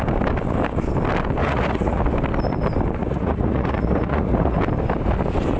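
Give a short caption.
Steady wind rush on the microphone of a rider on a moving Yamaha NMAX scooter, with the scooter's running and road noise blended underneath.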